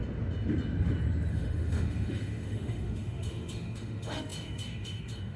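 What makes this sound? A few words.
train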